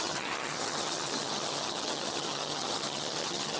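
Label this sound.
waterfall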